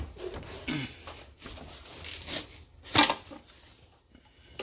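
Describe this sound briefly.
Socket ratchet on a long extension loosening the bolt that holds the throttle-body bracket on an engine: scattered metal clicks and knocks of the tool.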